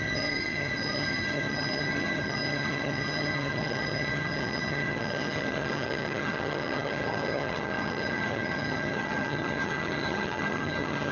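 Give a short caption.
Freight train of tank cars and covered hoppers rolling past, its wheels squealing in several steady high-pitched tones that waver.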